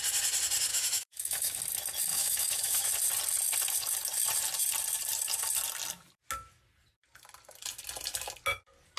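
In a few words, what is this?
stirring pot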